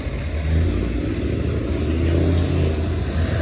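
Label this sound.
bus engine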